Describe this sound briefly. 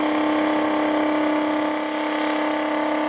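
Detroit Diesel 12V92 V12 two-stroke diesel of the 750 hp Rite 750 Earthquake tractor working under load while pulling a 20-bottom moldboard plow.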